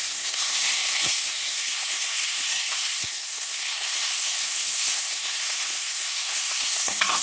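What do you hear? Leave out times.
Beef filet searing in hot oil in a frying pan: a steady sizzle, with a few faint clicks.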